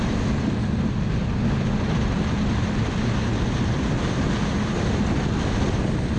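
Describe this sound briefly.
Car driving at a steady speed: an unbroken rush of wind and road noise over a low, steady engine hum.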